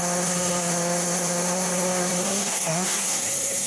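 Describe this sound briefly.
Two-stroke chainsaw cutting apple wood. The engine pitch sags each time the chain bites into the wood and climbs back to full revs between cuts, over and over.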